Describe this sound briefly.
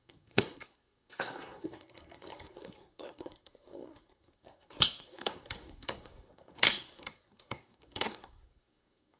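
Plastic clicks, snaps and scraping as the frame of a Leviton screwless wall plate is pried and unscrewed off the wall devices with a screwdriver.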